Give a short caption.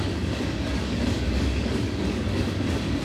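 Freight train cars rolling past at close range, tank cars giving way to covered hoppers: a steady rumble of steel wheels on rail with a running clickety-clack of wheels over rail joints.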